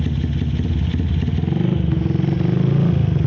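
Honda GL single-cylinder four-stroke engine running through a Kawahara aftermarket racing muffler: a steady, rapid pulsing exhaust note that gets a little louder about halfway through.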